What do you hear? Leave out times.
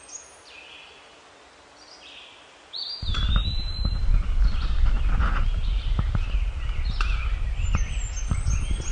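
Birds chirping and trilling over and over, with wind rumbling on the microphone.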